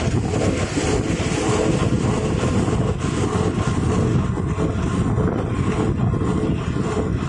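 A packing machine that wraps single rolls of adhesive tape in PP film, running with a steady low rumble.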